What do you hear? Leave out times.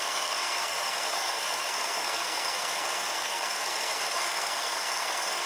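Home-movie film projector running steadily, an even mechanical whir that does not change.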